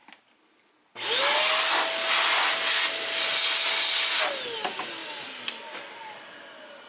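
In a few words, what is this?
air duster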